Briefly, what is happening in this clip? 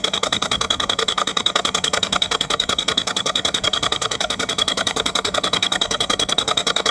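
Metal lathe turning the corners off a square-edged bronze block: a loud, fast, evenly repeating clatter with a high ring as the tool meets the corners in an interrupted cut.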